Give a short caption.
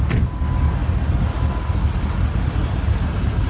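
Porsche Panamera tailgate rising open.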